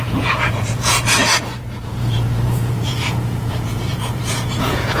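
Short scratchy rubbing and handling noises, strongest in the first second and a half and fainter after: hands fitting washers and nuts onto the bolts that hold a hydrofoil to an outboard's cavitation plate.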